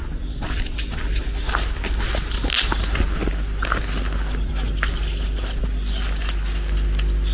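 Footsteps crunching on a gravel path, about two steps a second, with one much louder sharp crunch or snap about two and a half seconds in.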